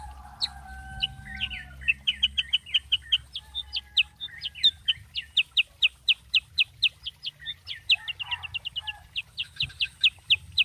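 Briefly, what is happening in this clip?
Black-headed bulbul (kutilang sutra) singing.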